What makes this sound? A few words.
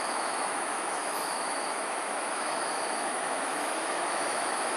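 traffic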